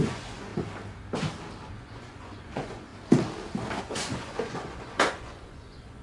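Footsteps on a wooden floor and a few light knocks of objects being handled, irregularly spaced, the sharpest about three seconds in.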